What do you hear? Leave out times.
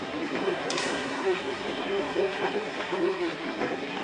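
London Underground C Stock train running in alongside the platform.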